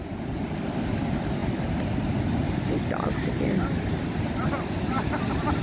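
Steady rushing noise of ocean surf and wind on the microphone, with a few faint, brief voice-like sounds around the middle and near the end.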